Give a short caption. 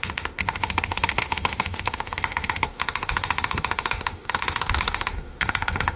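Typing on a Feker IK75 75% mechanical keyboard built with lubed Novelkeys Silk Milkshake linear switches, tall MT3 keycaps, a steel plate and foam-filled case: a muted, deadened keystroke sound with little thock or clack.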